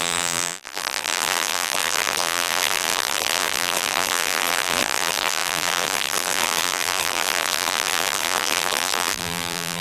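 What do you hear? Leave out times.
Forest ambience with a steady high-pitched drone and many short, high bird chirps.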